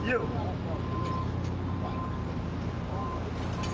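Street traffic with a vehicle engine running, a steady low hum, under faint voices.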